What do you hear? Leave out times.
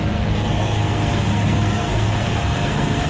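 Wind buffeting the microphone.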